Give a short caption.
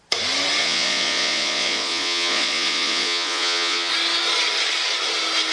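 Small personal blender grinding coffee beans. After a few knocks as the cup is handled on its base.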